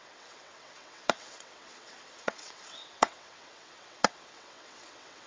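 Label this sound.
axe chopping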